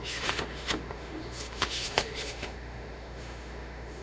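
A small folded paper leaflet being handled and unfolded: a few brief, crisp paper rustles and flicks, grouped about half a second in and about two seconds in, with one more near the end.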